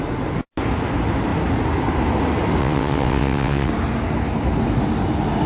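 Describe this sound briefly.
Diesel trucks and other street traffic passing close by: engine drone and tyre noise.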